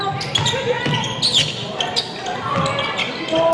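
Basketball being dribbled on a hardwood court, with scattered short bounces and faint players' voices on the floor.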